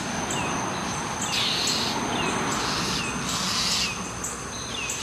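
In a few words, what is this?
mockingbird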